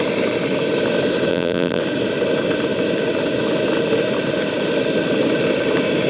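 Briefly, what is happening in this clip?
Model steam plant: a steady hiss from the Maccsteam boiler.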